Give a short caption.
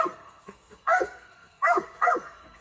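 Mountain Cur barking treed at the base of a tree, baying up the trunk at quarry it has run up it. The barks are short and repeated, mostly in quick bursts of two to four.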